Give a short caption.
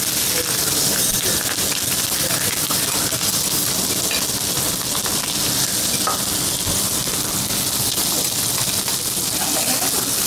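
Pork steak and chicken sizzling in fat on a flat steel teppanyaki griddle: a steady hiss with frequent small pops and crackles.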